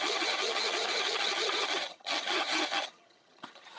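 Small RC servos whirring back and forth in quick pulses as they drive the foam jet's elevons, stopping about three seconds in. A couple of faint handling knocks follow.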